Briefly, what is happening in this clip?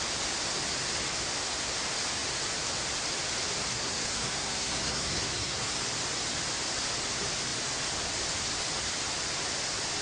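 Heavy rain falling steadily, an even hiss.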